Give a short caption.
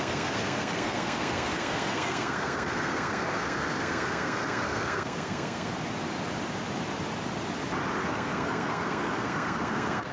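Fast white-water mountain river rushing in a steady, noisy torrent.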